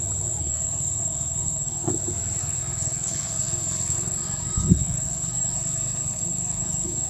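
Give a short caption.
Steady high-pitched insect drone over a low rumble of outdoor ambience.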